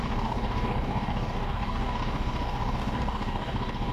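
Outboard motor of an inflatable boat running steadily with the boat under way, an even drone with a faint steady whine.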